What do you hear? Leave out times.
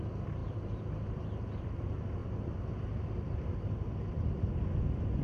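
Steady outdoor background rumble, strongest in the low range, with no distinct events.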